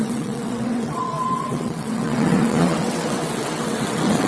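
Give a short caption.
SANY hydraulic excavator's diesel engine running steadily.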